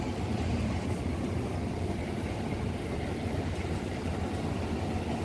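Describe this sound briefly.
Amtrak passenger cars rolling past at close range.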